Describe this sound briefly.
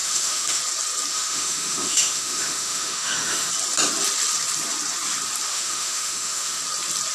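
Masala fish curry sizzling and bubbling steadily in a wok as it cooks down in its oil.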